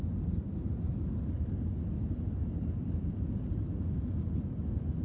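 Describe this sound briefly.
Cabin noise of an Airbus A320-200 during the takeoff roll and lift-off: a steady low rumble of the engines at takeoff power and the wheels on the runway, heard from a window seat.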